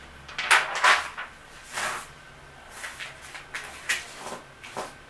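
Rustling and a few light clicks and knocks of things being handled close to the microphone, as a person leans in by the camera; a faint hum sits underneath.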